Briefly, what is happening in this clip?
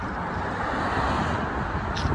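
Steady road traffic noise from cars on a busy city street.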